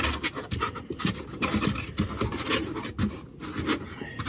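Handling noise as a bus compressor unit is lifted out of the foam lining of a wooden crate: irregular light knocks, rubs and scrapes.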